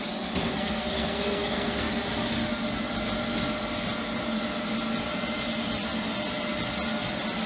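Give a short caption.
Neato robot vacuum running, with a steady motor and brush whine that carries several steady tones.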